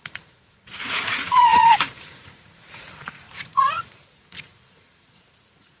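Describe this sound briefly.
Baby macaque calling.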